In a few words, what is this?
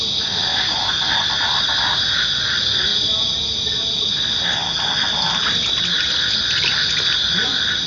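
frog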